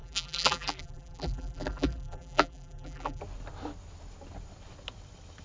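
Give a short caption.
Irregular clicks, scrapes and rustles of hands fitting a fabric sunshade, with bungee cords being fed through and hooked around a Jeep's roof frame.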